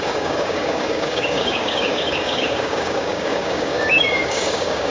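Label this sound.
train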